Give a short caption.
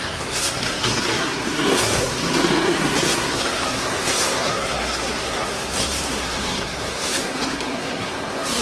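Plastic bags rustling and crinkling as food is scooped into a clear bag and the bags are handled, with short crackles throughout. Under it runs a steady street background of traffic hum and occasional voices.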